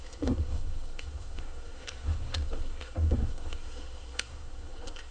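Close-miked chewing of barbecued pork, in irregular low thumps with small clicks of chopsticks on food and takeout containers.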